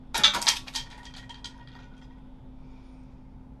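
A brief run of light clattering clicks about half a second in, from hard objects set down on a glass tabletop, then a faint steady hum.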